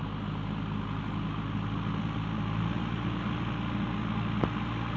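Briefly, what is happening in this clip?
Small motor of a toy wheel loader running steadily with an engine-like drone, a low hum under a buzzy whirr.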